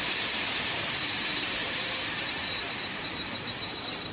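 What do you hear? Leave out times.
High-pressure water jets spraying inside and outside inverted 5-gallon bottles in a bottle rinsing and washing machine: a steady hissing spray over a thin, steady high whine.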